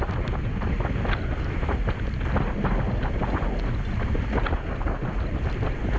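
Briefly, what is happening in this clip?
Strong wind buffeting the action camera's microphone over the rush of water under a Starboard Isonic 117 slalom windsurf board planing fast through chop, with frequent short knocks and splashes as the board hits the waves.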